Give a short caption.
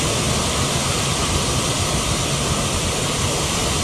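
Wind buffeting the microphone: a steady rushing noise with an uneven low rumble.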